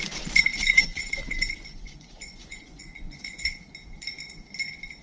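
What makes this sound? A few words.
dog bell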